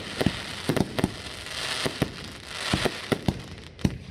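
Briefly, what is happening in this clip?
Fireworks going off without a break: a dense run of sharp bangs.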